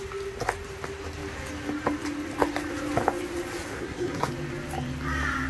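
Belgian Shepherd chewing a raw meaty bone: irregular sharp crunches and cracks as its teeth work the bone, several over a few seconds. A steady low hum runs underneath.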